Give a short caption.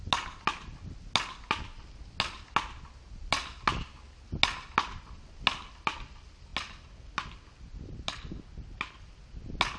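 Beach paddle rackets hitting a small ball back and forth in a long rally.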